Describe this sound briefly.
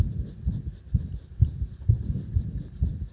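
Human heartbeat.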